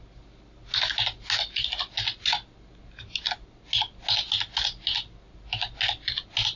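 Typing on a computer keyboard: quick runs of keystrokes in several groups with short pauses between.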